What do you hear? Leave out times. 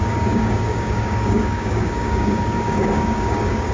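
Keikyu 600 series electric train running at speed: a steady rumble with a constant high whine and occasional low thuds from the wheels.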